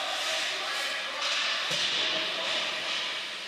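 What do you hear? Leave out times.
Ice hockey rink sounds.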